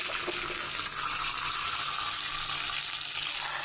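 Curry leaves and dried red chillies frying in hot oil in a small kadai, a steady sizzle of the tempering for a yogurt curry.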